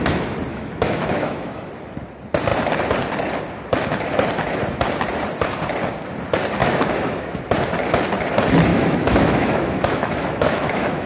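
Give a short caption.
Diwali fireworks going off all round: aerial shells bursting overhead and firecrackers cracking. A dense run of sharp bangs and crackle.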